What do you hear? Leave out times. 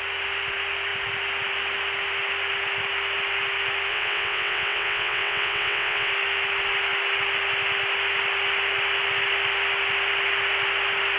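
Steady static hiss with a constant hum tone underneath, unchanging throughout, heard over a jet cockpit's radio and intercom audio.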